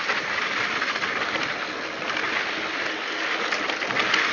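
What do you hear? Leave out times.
Mountain bike rolling downhill on dry dirt singletrack: tyres crunching over dirt and loose stones.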